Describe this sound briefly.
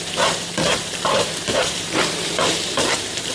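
Sliced onion frying in oil in a pan.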